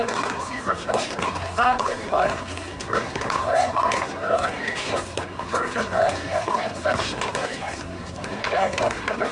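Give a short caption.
Pickleball paddles striking a hard plastic ball in a rally, sharp pops coming at irregular intervals, over the chatter of spectators' voices.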